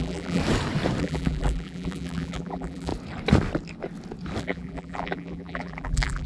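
A person eating, with crunchy bites and chewing in short, irregular crackles.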